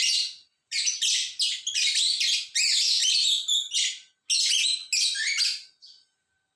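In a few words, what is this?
lovebird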